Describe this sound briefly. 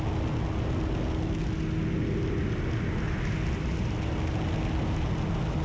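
Carbon-Z Cessna 150 RC floatplane in flight, heard from its onboard camera: the electric motor and propeller run steadily under heavy wind rush over the microphone.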